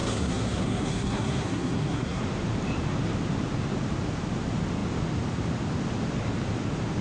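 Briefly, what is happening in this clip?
Narrow-gauge train rolling away, its rumble fading into a steady low noise.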